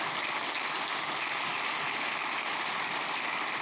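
Audience applause: many people clapping steadily.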